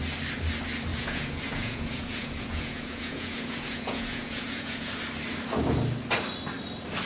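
Felt whiteboard eraser scrubbed back and forth across a whiteboard in quick, even strokes. The scrubbing stops about five and a half seconds in and is followed by a few louder knocks and rustles.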